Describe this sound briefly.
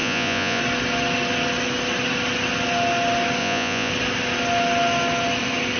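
Colibri JETiger coolant-driven turbine spindle spinning at about 21,000 RPM while milling, over a steady hiss of high-pressure coolant spray. Several steady tones run through it, and one higher tone comes and goes in short spells.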